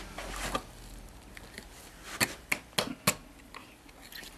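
Knife cutting through the pelvic joint of a pig carcass: a short rasping cut, then four sharp cracks about a third of a second apart as the bone gives way.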